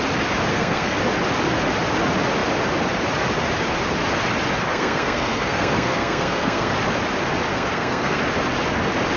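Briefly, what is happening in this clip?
Steady wind rush buffeting the microphone of a camera on a moving motorcycle at road speed, an even hiss with no distinct engine note or events.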